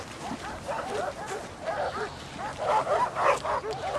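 Puppies in a cardboard box yelping and whimpering: many short high yelps, several a second, that grow louder and busier about three seconds in.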